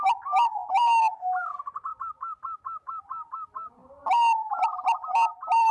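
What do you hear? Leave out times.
Zebra dove (Bangkok perkutut) cooing.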